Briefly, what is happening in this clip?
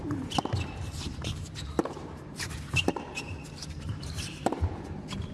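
Tennis rally on an indoor hard court.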